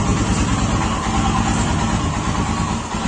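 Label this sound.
motorcycle engine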